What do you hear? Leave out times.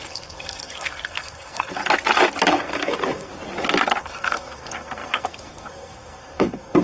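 Water pouring and splashing out of bullet-holed plastic jugs as they are tipped and handled, louder in a few swells in the latter half.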